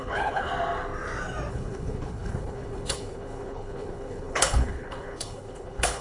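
A rooster crows once at the start, the call lasting about a second and a half. Then come a few sharp clinks and knocks, the loudest near the end, over a steady low hum.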